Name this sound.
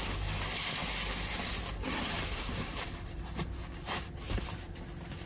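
rustling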